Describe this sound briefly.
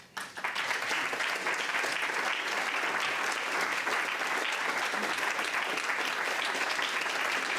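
Audience applauding.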